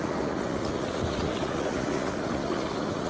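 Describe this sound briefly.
Steady wind noise on the microphone over small waves washing onto a sandy shore.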